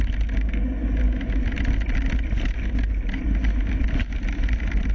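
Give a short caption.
Mountain bike rolling fast down a dirt trail. Wind buffets the camera microphone in a heavy rumble, the tyres run on the dirt, and the bike gives a continual clatter of small knocks and rattles over the bumps.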